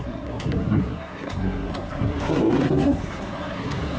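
A Peugeot SUV rolling slowly onto a wooden ferry deck: its engine running low at crawling speed, with scattered knocks from the tyres over the ramp and boards. The sound swells to its loudest about two and a half seconds in.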